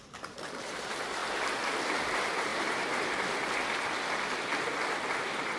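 Audience applauding: a few scattered claps grow into full, steady applause within about a second.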